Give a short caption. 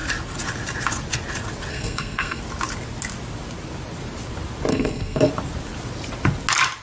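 Scattered small clicks and taps of metal tweezers and plastic pry tools against an opened iPad's frame and internal parts.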